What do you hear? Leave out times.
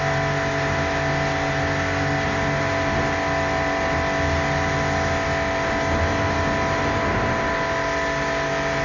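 Pressure washer running steadily: the pump's motor hum under the hiss of the water jet spraying a car's body panels as the shampoo is rinsed off.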